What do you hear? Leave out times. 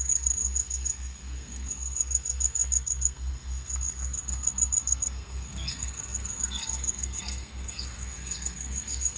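Insect chirring in a steady, rapidly pulsed high trill, cricket-like, broken by a few short gaps, over a low fluttering rumble.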